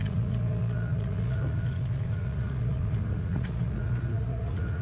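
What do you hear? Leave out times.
Hitachi 245 excavator's diesel engine running under working load, with its travel alarm beeping repeatedly at a steady pace and scattered cracks and snaps of wood as the Scorpion S1600 grab pulls out and handles trees.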